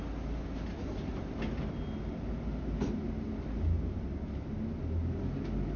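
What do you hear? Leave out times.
Diesel engine of a VolksBus 17.230 OD Euro V city bus running at idle, a steady low rumble with a few short sharp clicks.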